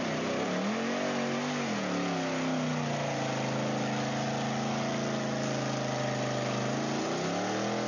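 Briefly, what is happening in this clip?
A lifted Chevrolet pickup's engine revving hard as the truck churns through a deep mud pit, its tires throwing mud. After a steady loud run.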